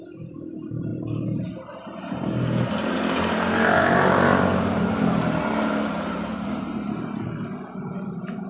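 Motor scooter passing on the road: its small engine grows steadily louder as it approaches, is loudest about halfway through, then fades as it moves away.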